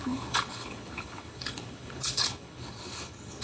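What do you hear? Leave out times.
Close-up mouth sounds of a person chewing a mouthful of spaghetti in tomato sauce, with several sharp, wet smacks spaced through the chewing.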